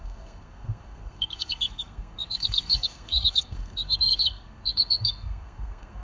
Sound effects > Animals
Wood Sandpiper Bird Calls 2
Recorded in springtime in a Brisbane, suburban backyard on a Zoom H4n Pro.